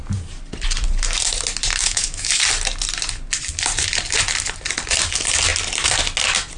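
Crinkling and rustling of a foil trading-card pack wrapper being torn open and handled, in a dense run of irregular crackles.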